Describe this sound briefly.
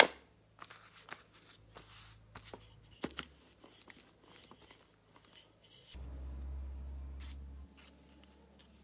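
Wooden rolling pin rolling over a slab of soft clay on a table, with hands pressing and patting it.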